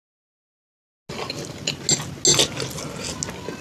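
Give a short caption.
Close-miked eating of spicy instant noodles: quiet chewing and mouth noises, sharp clinks of a metal fork against the plate, and two louder short bursts of breath or mouth sound.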